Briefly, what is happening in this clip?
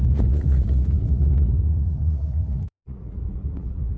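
Low, steady rumble of a moving car heard from inside its cabin, loud and broken by a few sudden brief dropouts.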